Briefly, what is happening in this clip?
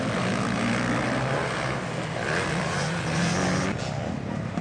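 Motocross bike engines running hard and revving, their pitch rising and falling as the riders work the throttle over the jumps.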